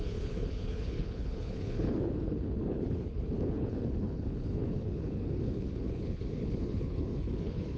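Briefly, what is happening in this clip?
Wind buffeting a GoPro's stock microphone in its waterproof case on a moving KTM Duke motorcycle, with the bike's engine running underneath.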